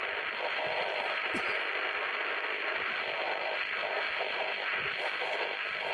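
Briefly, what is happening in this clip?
Steady hiss and static from a CB radio receiver tuned to upper sideband at 27.555 MHz, the receiver open while waiting for a reply.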